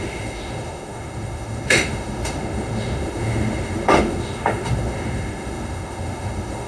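Two loud sharp knocks about two seconds apart, the second followed half a second later by a softer one, over a low steady hiss.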